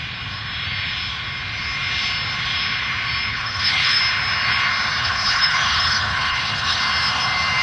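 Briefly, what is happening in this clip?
Jet aircraft engines.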